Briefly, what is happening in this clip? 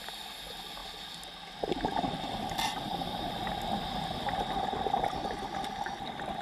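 Underwater sound of scuba breathing through a regulator.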